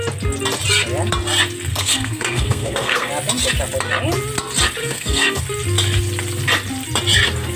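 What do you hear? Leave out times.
Minced garlic and chopped onion sizzling as they sauté in hot oil in a pan, with a spatula scraping and clicking against the pan as they are stirred.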